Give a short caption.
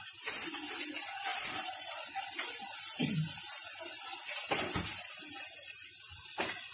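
Grated onion and spice masala sizzling steadily in hot oil in a wok, with a few sharp clinks of a utensil against the pan.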